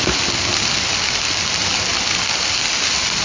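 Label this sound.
frying steak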